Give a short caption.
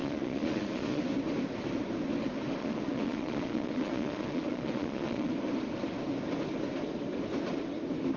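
Freight train of container wagons rolling past, a loud steady rumble of wheels on rails.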